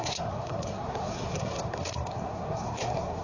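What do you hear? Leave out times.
Scattered small crackles and rustles of dry dead leaves being pulled off a succulent and handled in plastic-gloved hands, a few sharper clicks among them.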